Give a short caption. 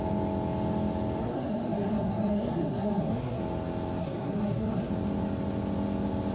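Boom truck's engine running steadily at idle, an even low throb under a constant hum.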